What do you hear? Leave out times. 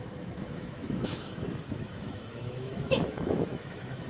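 Vehicle noise as an electric-converted cab-over truck chassis drives slowly across an open lot.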